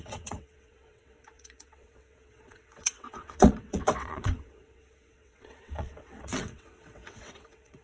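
Knocks and clatter from the Phonotrix 88 portable tape recorder's case being picked up and tipped to work loose a screw dropped inside it. The clatter comes in three bouts, the loudest about two and a half to three and a half seconds in, over a faint steady hum.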